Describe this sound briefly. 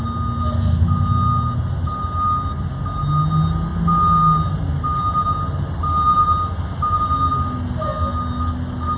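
Garbage truck's diesel engine running, its pitch rising and falling as it revs and manoeuvres.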